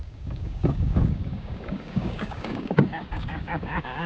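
A hooked fish splashing at the water's surface while being reeled in beside a small boat, with irregular small splashes and knocks over a low steady rush of water and wind.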